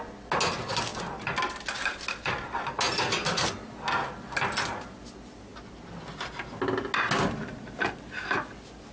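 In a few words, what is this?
knife chopping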